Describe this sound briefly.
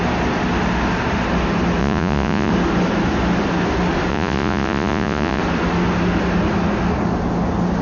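A vessel's engine running steadily at sea, with water rushing along the hull.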